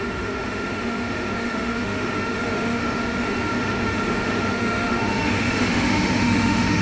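Refrigerant recovery machine running steadily, drawing the refrigerant out of a system whose compressor has died. It makes a steady machine drone with a thin, high, even whine on top, and grows slowly louder.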